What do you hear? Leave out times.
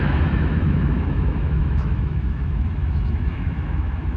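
Jet airliner's engines at takeoff power on the takeoff roll.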